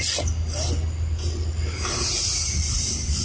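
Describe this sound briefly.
Outdoor background noise: a steady low hum and a high hiss, with a handful of sharp clicks and rustles.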